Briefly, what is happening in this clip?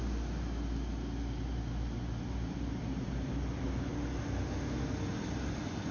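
Diesel engines of a red DB regional multiple unit running as the train moves slowly along the platform.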